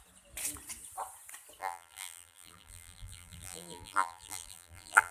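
Hen clucking to her brood in short low calls while the chicks peep in quick high chirps; a single sharp click a little past five seconds in is the loudest sound.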